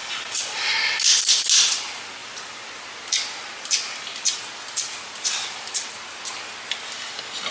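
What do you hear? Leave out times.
Kitchen shears snipping green onions over a wooden cutting board: scattered short blade clicks and snips at an uneven pace.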